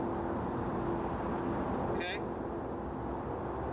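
Steady outdoor background rumble with a faint constant hum running underneath.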